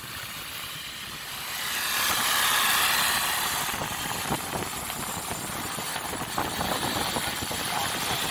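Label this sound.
motor scooter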